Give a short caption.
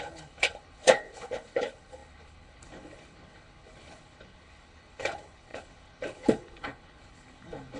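Scattered clicks, taps and light knocks of hands working among the wires and parts in an engine bay.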